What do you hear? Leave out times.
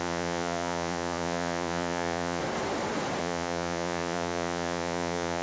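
Steady, loud rush of the Bhagirathi, a fast, silty glacial mountain river, pouring over boulders.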